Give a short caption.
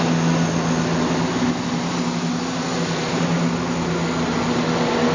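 Class 170 Turbostar diesel multiple unit running past on its underfloor diesel engines: a steady low drone of a few held tones that grows a little louder.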